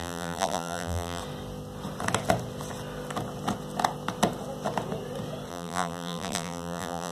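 Plastic aquarium bio balls clicking against a small plastic container as they are dropped in and handled: scattered light clicks over a steady low hum.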